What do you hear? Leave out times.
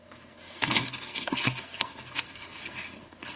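Hushed whispering between people inside a parked truck's cab, in two stretches, over a faint steady hum.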